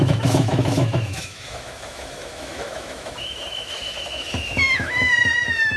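Bull-driven Persian wheel (harat) turning, with wooden gearing and buckets rumbling and clattering loudly for the first second or so, then running quieter. A long high-pitched whistle starts about halfway through and slides slightly down before stopping just before the end.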